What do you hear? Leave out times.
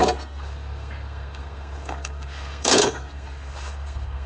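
Scattered clanks, knocks and clicks of metal tools and equipment cases being handled at the back of a drain-cleaning service truck, over a steady low hum.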